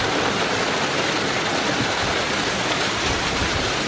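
Small mountain waterfall pouring steadily onto rocks and over a man showering under it.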